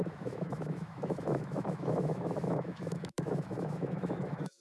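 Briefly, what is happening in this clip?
The lake footage's own soundtrack playing in a video preview.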